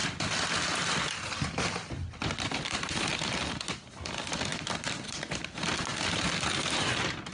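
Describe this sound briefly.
Shiny gold wrapping paper crinkling and tearing as a present is unwrapped: quick, irregular rustles and crackles.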